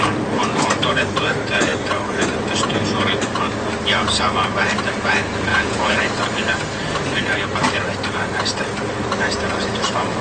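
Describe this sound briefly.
City bus engine running with a steady low drone, heard from inside the bus as it moves slowly, with indistinct speech over it.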